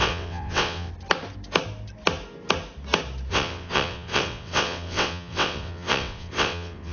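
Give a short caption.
Chef's knife thinly slicing button mushrooms on a cutting board.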